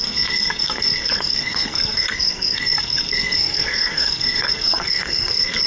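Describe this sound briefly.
A steady night chorus of crickets and other insects trilling, with one insect calling on and off in repeated phrases, over scattered small clicks and scrapes of a spoon against a plastic plate.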